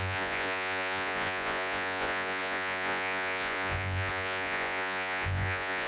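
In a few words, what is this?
audience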